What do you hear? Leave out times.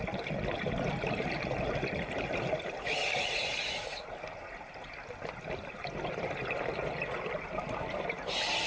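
Scuba diver breathing underwater through an open-circuit regulator.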